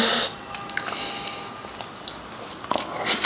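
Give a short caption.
Close-miked wet chewing and lip smacks of a person eating curry-soaked mutton and luchi: a string of sharp wet clicks, irregular and unevenly spaced.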